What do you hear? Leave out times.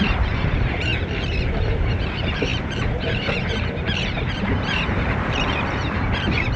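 A flock of birds calling over and over in short, high calls, over a steady low rumble.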